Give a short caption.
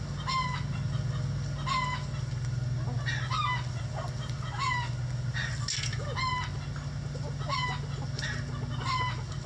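Chickens clucking.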